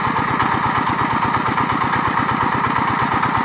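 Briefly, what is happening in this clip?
The engine of a water-well drilling rig running steadily, with fast, even firing pulses.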